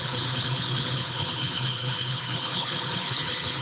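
Electric drill running steadily at speed with a 1 1/4-inch diamond hole saw grinding into a granite countertop, a high whine over a low hum.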